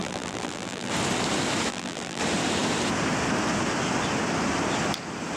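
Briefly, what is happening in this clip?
Steady rush of a swollen, muddy river in flood.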